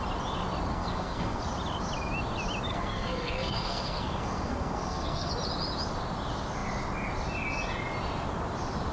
Egenolfstraße, Limburg an der Lahn, Deutschland - Sonntagmorgenstimmung
Landkreis Limburg-Weilburg, Hessen, Deutschland, 15 May 2022